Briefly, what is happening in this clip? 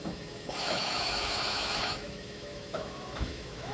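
XYZ UMC 5X five-axis vertical machining centre running through its axis moves, the spindle head travelling and the trunnion table tilting, with a steady hum and high hiss.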